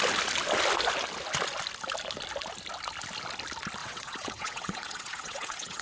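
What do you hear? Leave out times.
A horse's hooves splashing and sloshing in a shallow puddle of meltwater.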